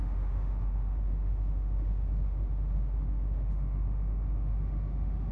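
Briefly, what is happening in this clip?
Oil tanker truck's engine and road noise heard from inside the cab while driving at steady speed: a constant deep rumble under a wash of tyre and wind noise.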